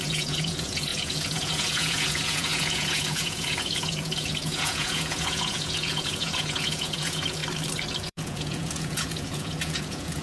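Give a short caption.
Peeled hard-boiled eggs frying in hot oil in a wok: a steady sizzle with fine crackling pops, over a low steady hum.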